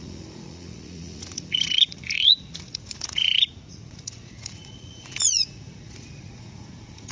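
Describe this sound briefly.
Small songbirds in a wire cage trap chirping again and again: many short, high chirps that fall in pitch, with louder sharp chirps in between.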